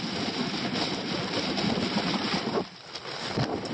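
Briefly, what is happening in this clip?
Strong, gusty storm wind buffeting the microphone.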